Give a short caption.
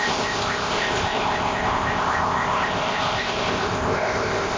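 DJI Mavic Air 2 quadcopter hovering: a steady, high buzzing whine from its four propellers.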